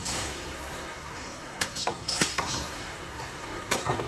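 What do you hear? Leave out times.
Automatic auger powder filling line running, a steady machine noise broken by irregular sharp clicks and knocks as plastic bottles move along the stainless conveyor.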